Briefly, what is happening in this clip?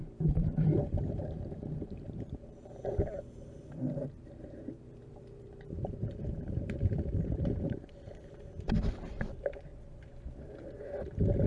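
Scuba diver breathing through a regulator underwater.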